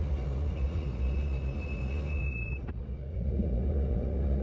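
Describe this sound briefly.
Sea-Doo FishPro personal watercraft engine idling steadily.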